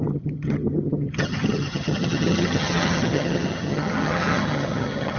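Small moped scooter engine starting: it catches about one and a half seconds in, then runs with its revs rising and falling.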